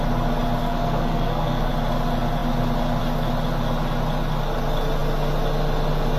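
Diesel engine of a DAF crane lorry running steadily, powering its hydraulic crane as it lifts a boat; the engine note strengthens slightly about four and a half seconds in.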